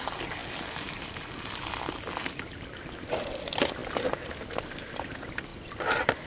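Rice and water poured from a bowl into a plastic colander, with the water splashing and draining through. A few light knocks of the bowl and colander follow.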